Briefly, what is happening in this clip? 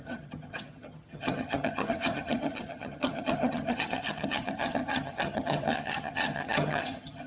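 Sharp wood chisel scraping paint off varnished hardwood door trim in rapid, short, rasping strokes, with a couple of brief pauses. The paint is coming away cleanly because it was laid straight over the old varnish without sanding.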